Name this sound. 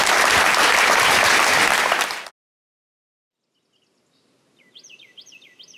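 applause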